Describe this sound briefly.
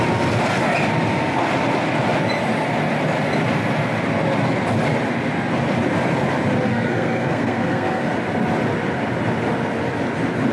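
Interior running noise of a JR Kyushu 103 series electric train, heard from inside a motor car (MoHa 102): a steady rumble of wheels and traction gear on the rail.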